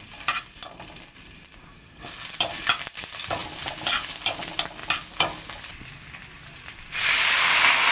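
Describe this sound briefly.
Chopped garlic and onion sizzling in oil in a metal wok, with a metal spatula scraping and clicking against the pan.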